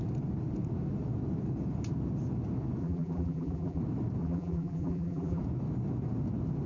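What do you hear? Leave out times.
Steady cabin noise of an Airbus A340-300 in flight, heard from a window seat over the wing: a dense, even low rumble of its CFM56 engines and rushing air.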